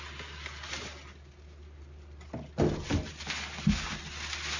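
Bubble wrap and a cardboard box rustling and scraping as a bubble-wrapped exhaust muffler is pulled out of the box, with two sharp thumps about three and four seconds in.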